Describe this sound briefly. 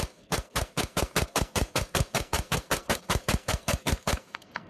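Smith & Wesson M&P15 AR-15 rifle fired semi-automatically, one-handed: a few spaced shots.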